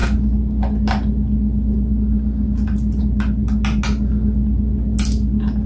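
Scattered light clicks and taps, about a dozen at uneven intervals, from hands fitting a small cable onto a motorcycle's wiring connectors, over a steady low hum. The sharpest click comes a little past halfway.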